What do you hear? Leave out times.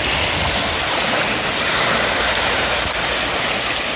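Sea waves washing onto the beach.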